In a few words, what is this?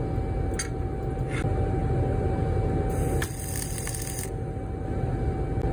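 welding arc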